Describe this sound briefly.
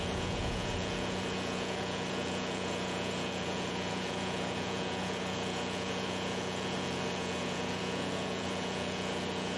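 The engine of a high-pressure drain jetter running steadily at a constant speed: an even, unchanging engine hum.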